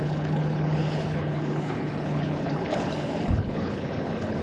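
Wind and water ambience over open water, with a steady low hum that fades out about three seconds in and a soft low bump shortly after.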